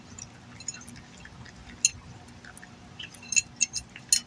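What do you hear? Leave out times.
A cat crunching dry kibble.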